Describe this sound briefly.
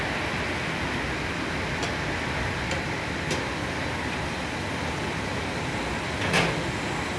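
Steady rushing noise of a running dissolved air flotation (DAF) unit in wastewater treatment, with about six short sharp clicks scattered through.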